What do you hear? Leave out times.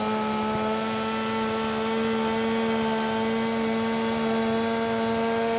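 Stihl MS 250 two-stroke chainsaw engine running loud and steady just after being started.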